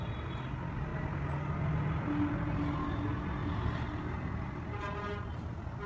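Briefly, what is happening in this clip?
Steady low rumble of background noise.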